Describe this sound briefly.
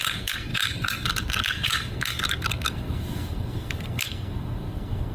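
Sig P365 CO2 BB air pistol's mechanism clicking as it is worked by hand.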